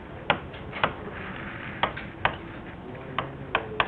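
A stylus pen tapping against the surface of a Promethean interactive whiteboard while writing, making about six faint, sharp clicks at uneven intervals.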